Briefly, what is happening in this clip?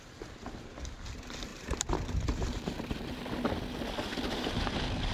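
Giant Trance 29 full-suspension mountain bike ridden over rocky, leaf-covered singletrack: tyres rolling through dry leaves with frequent knocks and rattles from the bike hitting rocks and roots.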